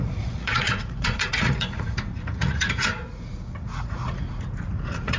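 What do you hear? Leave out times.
Metal clinks and clanks of a steel aerator tow bar and hitch pin being handled and fitted against a lawn tractor's hitch plate.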